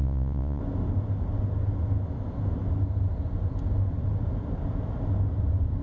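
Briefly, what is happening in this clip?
Steady low rumble of a van's engine and tyres on the road, heard from inside the cabin while driving.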